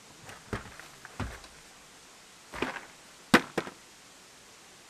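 A hard-sided cooler handled, lifted out of an SUV's cargo area and set down: a few separate knocks and bumps, the sharpest about three seconds in.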